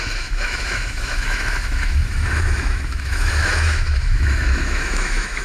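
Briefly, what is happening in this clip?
Wind buffeting an action camera's microphone while riding downhill, with the hiss and scrape of edges sliding over hard-packed snow that swells and fades through turns.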